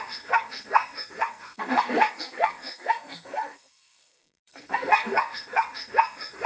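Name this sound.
animal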